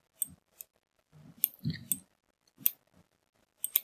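Computer mouse button clicking, faint, about seven sharp clicks, some in quick pairs.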